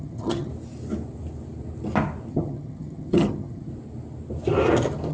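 Wooden spoon stirring a runny mix of toasted corn flour, cheese and water in a copper pan, with a few quiet knocks of the spoon against the pan and a longer scrape a little before the end.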